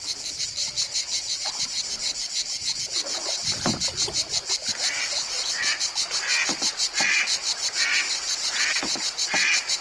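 Chorus of calling animals: a fast, even, high-pitched pulsing throughout, joined from about halfway in by a shorter call repeating about every three-quarters of a second, with a few soft low knocks.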